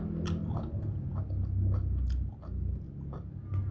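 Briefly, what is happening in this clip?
Close-up eating sounds: a person biting and chewing mouthfuls of raw leafy greens, with many short crisp crunches.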